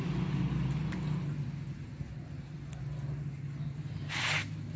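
A motor's steady low hum runs throughout. About four seconds in comes a short splash of water.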